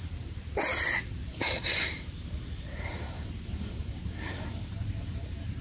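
Insects chirping steadily, a faint high, rapidly pulsing trill, with two short bursts of rustling noise about a half and one and a half seconds in.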